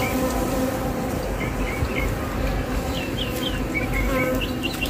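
Many bees buzzing while they forage at flowers, a faint steady drone, with a few short high chirps over it.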